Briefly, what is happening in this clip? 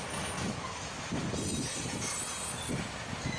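Loaded covered hopper cars of a freight train rolling past.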